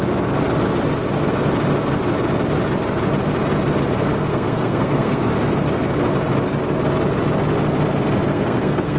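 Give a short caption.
Small excursion boat's engine running steadily under way: an even drone with several steady low tones.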